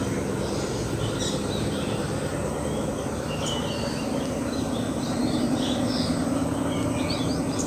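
Birds chirping in short scattered calls over a steady low hum that swells slightly about halfway through.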